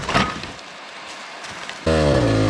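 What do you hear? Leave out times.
Two-stroke enduro dirt bike engine revving under load on a steep climb.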